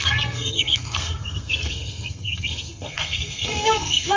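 Young chicks peeping, with quick runs of short high chirps about a second long near the start and again about two seconds in. A few lower, deeper calls come near the end.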